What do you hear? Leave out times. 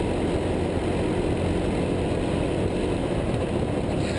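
Racing kart engine running hard, heard from the driver's helmet, its pitch shifting as the kart goes through the corners, under a constant rush of noise.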